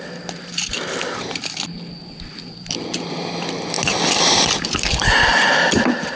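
Handling noises of a hook being worked out of a largemouth bass's mouth with pliers: a few sharp clicks and knocks with rustling that begin about four seconds in, after a quiet stretch.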